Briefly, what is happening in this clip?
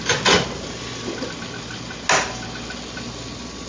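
Low sizzle of butter and bread frying in pans, broken by a few sharp knocks.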